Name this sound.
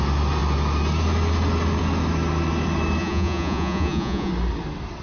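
truck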